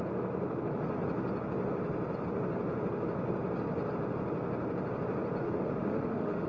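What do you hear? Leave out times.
Steady engine and tyre noise heard inside the cab of a vehicle cruising at highway speed, with no change in pitch or level.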